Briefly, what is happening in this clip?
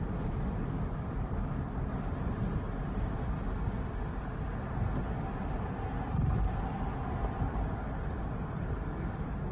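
Steady road and engine noise inside a moving car's cabin.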